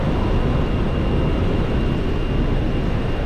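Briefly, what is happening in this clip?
Jump plane's cabin in flight: steady engine and propeller drone mixed with rushing airflow.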